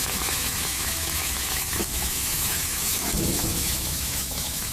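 Morels and Alpine leek (gyoja ninniku) leaves sizzling steadily in butter in a nonstick frying pan. They are stirred with wooden chopsticks, which give a few light clicks against the pan.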